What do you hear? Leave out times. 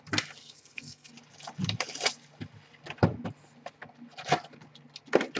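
Plastic wrapping and foil baseball-card packs crinkling and rustling in many short, irregular bursts as sealed card boxes are unwrapped and the packs are pulled out and stacked.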